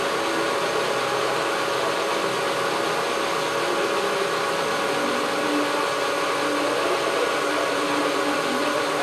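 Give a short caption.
Whacheon WL460 centre lathe running under power, its chuck spinning as the carriage feeds along for a test cut: a steady whir with a constant whine.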